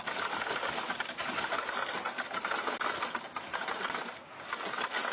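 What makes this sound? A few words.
well pulley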